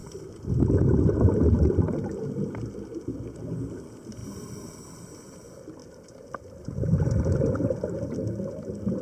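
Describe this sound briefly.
Scuba diver breathing underwater through a regulator: a short hiss on each inhale.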